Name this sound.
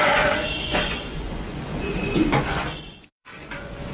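cookware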